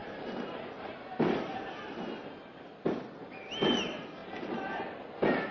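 Firecrackers bursting outdoors, four sharp bangs spaced a second or so apart, each with a short echoing tail. A brief whistle rises and falls about three and a half seconds in.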